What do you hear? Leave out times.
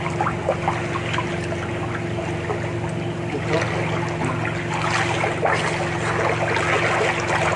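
Swimming pool water lapping and trickling faintly, with small irregular splashes, over a steady low hum.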